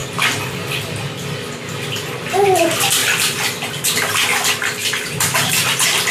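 A baby splashing and slapping bath water with its hands in a plastic infant tub: irregular small splashes, busier and louder in the second half.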